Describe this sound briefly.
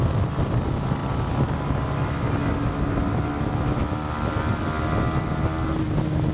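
Yamaha MT-125's single-cylinder four-stroke engine running under way, its pitch rising and falling gently with the throttle, with wind rushing over the microphone.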